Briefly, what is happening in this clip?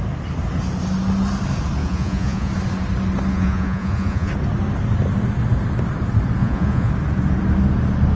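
Road traffic: vehicle engines running nearby with a steady low hum.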